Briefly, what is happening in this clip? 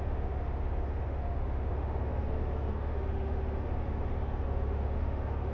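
Single-engine propeller plane's piston engine and propeller droning steadily inside the cockpit on the landing approach.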